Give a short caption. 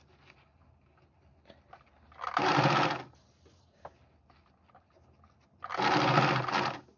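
Electric sewing machine stitching in short runs.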